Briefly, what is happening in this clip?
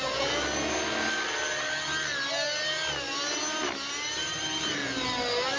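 Align T-Rex 600 nitro RC helicopter flying, its glow engine and rotors making a continuous high whine. The pitch rises and falls again and again as the engine and rotor speed change.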